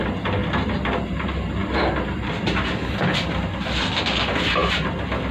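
A few light knocks from handling a stainless steel steamer pot, over a faint steady hiss.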